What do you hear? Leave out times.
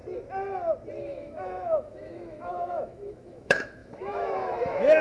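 Youth players and spectators chanting and yelling in a repeating cadence.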